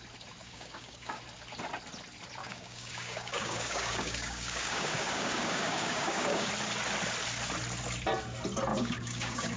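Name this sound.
running water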